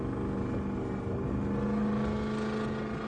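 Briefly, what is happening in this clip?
Ford 6.0 Power Stroke V8 turbo-diesel with a straight-piped exhaust pulling under about 10,000 pounds of load, heard from inside the cab.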